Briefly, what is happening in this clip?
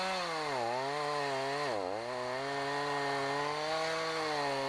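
Two-stroke chainsaw at full throttle cutting through a thick oak trunk, its pitch sagging under load a few times.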